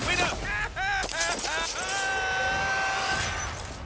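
A man's voice yelling in alarm, several short bending cries and then one long held scream, with sharp crashes and impacts underneath.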